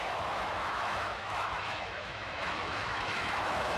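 A Sukhoi Su-57 fighter's twin jet engines at high thrust during takeoff and climb-out: a steady rushing noise that swells near the end.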